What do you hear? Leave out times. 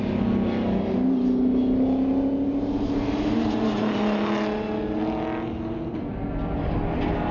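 Racing car engines at full throttle, rising and falling in pitch through gear changes. Several cars sweep past close by one after another.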